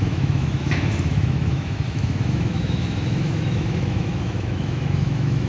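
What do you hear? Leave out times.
A motor vehicle's engine runs as a low drone in the background.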